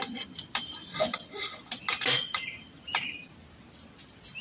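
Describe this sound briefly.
Light metal clinks and knocks as steel greenhouse-frame tubes are handled and fitted together.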